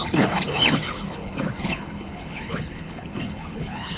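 Scattered high-pitched animal squeaks and chirps: short calls that rise and fall in pitch, most of them in the first second and again near the end.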